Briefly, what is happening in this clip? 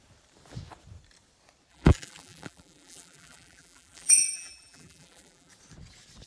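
Intermittent handling of ratchet straps and their metal hardware.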